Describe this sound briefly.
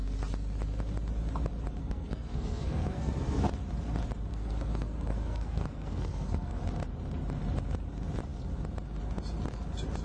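Car driving slowly, heard from inside.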